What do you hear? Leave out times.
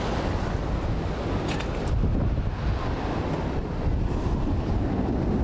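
Strong wind buffeting the microphone over surf washing on a beach.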